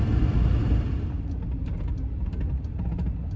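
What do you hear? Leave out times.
Truck driving in heavy rain, heard from inside the cab: a low engine and road rumble under a steady hiss of rain and wet tyres.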